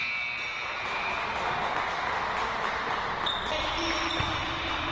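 Basketball game in a gymnasium: a basketball bouncing on the hardwood floor over a steady wash of gym noise, with brief voices calling out around three and a half to five seconds in.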